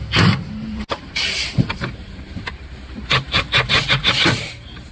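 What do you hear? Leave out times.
Metal screws on the rim of a rowing machine's water tank being turned with an L-shaped hand wrench: runs of quick metallic clicks and scraping, coming in several separate bursts.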